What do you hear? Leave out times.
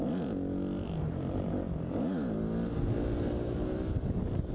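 Enduro dirt bike engine running under constantly changing throttle as it is ridden off-road, pitch rising and falling.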